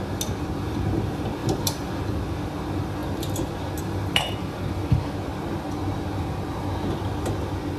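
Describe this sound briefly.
Steady low background hum, with scattered sharp clicks and light rattles of plastic and metal as hands work at the bulb socket of a removed HID headlight housing.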